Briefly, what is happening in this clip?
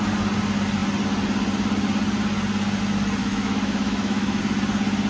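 A steady low machine hum that holds unchanged throughout.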